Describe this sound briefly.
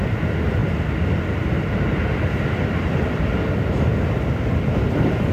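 Keikyu New 1000 series electric train with Siemens IGBT inverters running steadily at speed, heard from inside the car: a continuous rumble of wheels on rails with a few faint steady tones above it.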